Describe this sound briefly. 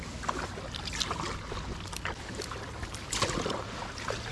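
Kayak paddling: the paddle blades dip and splash over and over, with water dripping and swishing. A steady low rumble of wind plays on the camera microphone.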